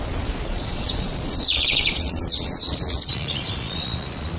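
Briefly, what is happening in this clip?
A run of animal calls. It opens with a few sharp bird chirps.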